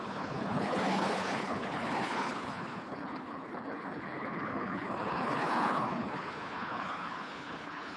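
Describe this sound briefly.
Class 66 diesel-electric locomotive running along the line.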